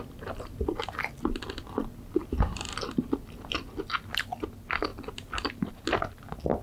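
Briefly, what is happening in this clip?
Close-miked eating of McDonald's sweets: repeated crisp bites and wet chewing.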